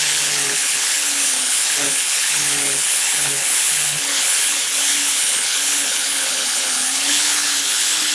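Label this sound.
power sander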